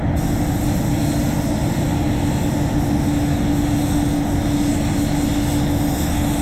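Steady drone of a paint spray booth's air system with a constant hum, under the hiss of a gravity-feed spray gun spraying clear coat. The high hiss drops out briefly just after the start, as the trigger is let off, then carries on.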